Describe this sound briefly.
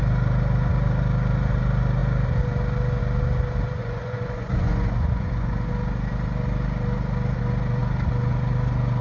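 Miva VA13C mini crawler excavator's small engine running steadily under load while the boom, arm and bucket are worked.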